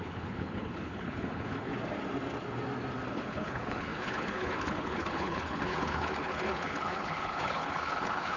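Model Class 143 two-car diesel unit running over model railway points and double slips, its small electric motor and wheels giving a steady running whir that grows gradually louder as it comes across the junction.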